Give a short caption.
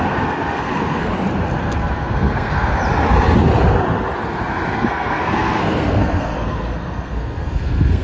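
Motorcade vehicles (SUVs, a red emergency vehicle.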